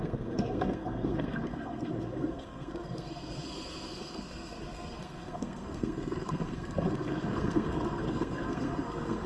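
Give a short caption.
Scuba diver breathing through a regulator underwater.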